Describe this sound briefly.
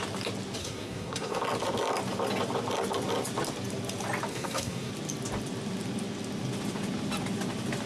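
Greyhound chewing a raw meaty bone.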